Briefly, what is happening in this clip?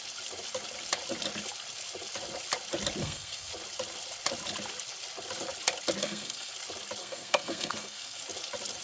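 Water from a hose splashing steadily onto a bamboo water-driven contraption and pouring into a concrete tank, with frequent short clicks and splashes throughout.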